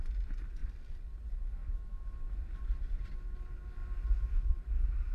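Wind rumbling on a GoPro microphone as skis slide over snow off a chairlift unloading ramp, with a faint steady whine in the background.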